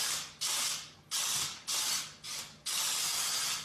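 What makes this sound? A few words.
paper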